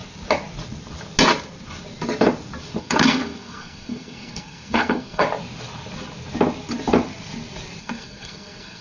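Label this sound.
spoon in pan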